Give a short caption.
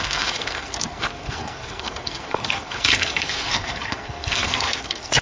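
Hands splashing and sloshing in shallow muddy water in irregular bursts, groping under a bank for fish.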